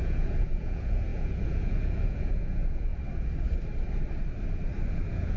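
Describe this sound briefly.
Road vehicle driving steadily, heard from inside the cabin: a continuous low engine and road rumble with a faint steady high whine above it.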